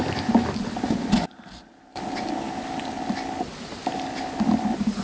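Small black kitten purring steadily in short runs that pause about once a second, with small scratchy clicks as it moves about. The sound cuts out briefly about one and a half seconds in.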